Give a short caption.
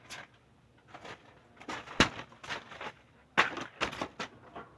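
Irregular sharp knocks and bangs, some in quick clusters.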